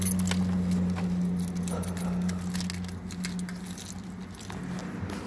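Keys jangling and clicking, with handling noise inside a car. Under it runs a low, steady vehicle engine hum that stops in the second half.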